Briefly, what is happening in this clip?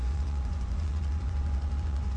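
Twin-turbo Ford Racing Illuminator 5.0 V8 in a 2019 Mustang making a drag-strip pass.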